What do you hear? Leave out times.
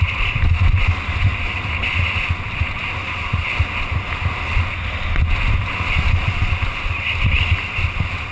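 Skis scraping and hissing over snow through a run of turns, the hiss swelling and fading, with wind buffeting the helmet camera's microphone as a gusty low rumble.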